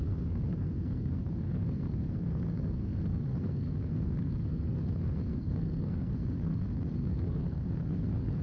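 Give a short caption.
Jet airliner cabin noise by a window over the wing: a loud, steady rumble of engines and rushing air, with a faint high whine above it.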